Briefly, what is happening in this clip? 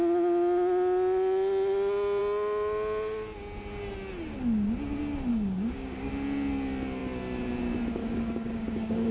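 Motorcycle engine at full throttle on a race track, its pitch climbing and dropping as it pulls through the gears.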